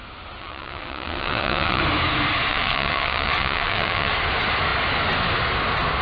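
Amtrak Silver Meteor passenger train, hauled by an ACS-64 electric locomotive, passing at speed: a rush that swells for about a second and a half as it arrives, then a loud, steady noise of wheels on rails and air as the cars go by.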